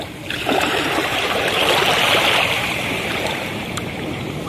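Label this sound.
surf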